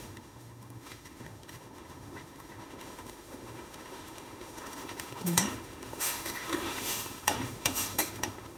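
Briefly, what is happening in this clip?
A metal ladle stirring sautéed squid in a stainless steel pot as it reheats.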